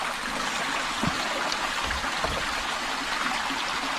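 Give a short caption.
A forest stream running.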